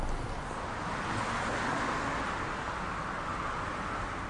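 A car driving past, its road noise swelling over a couple of seconds and then slowly fading.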